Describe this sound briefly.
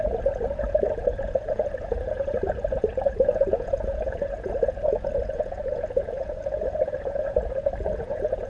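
Pond water rushing and pouring, heard from underwater, muffled, with a low steady hum underneath.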